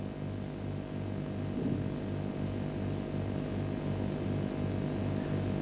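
Steady low machine hum that pulses regularly about three times a second, with a thin steady whine above it.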